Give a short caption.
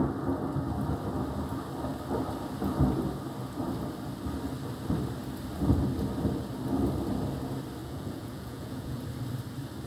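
Thunder rolling over steady rain.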